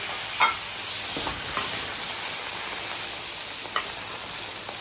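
Soy sauce sizzling in the hot oil of a wok of fried tofu and quail eggs, a steady hiss. Through it come about four sharp metal clinks of the ladle against the wok as the contents are stirred.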